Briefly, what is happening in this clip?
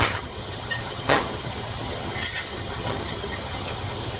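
Small metallic clicks and light clinks as parts are worked off an Evinrude/Johnson 60-degree V6 outboard crankshaft by hand. A few sharper knocks follow.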